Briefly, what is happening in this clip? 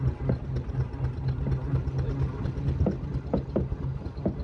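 Foden steam wagon under way: a fast, continuous run of exhaust beats and mechanical clatter over a low rumble.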